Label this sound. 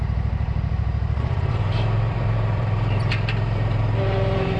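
lawn mower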